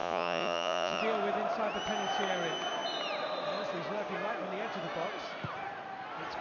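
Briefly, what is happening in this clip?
Football stadium crowd singing and chanting steadily.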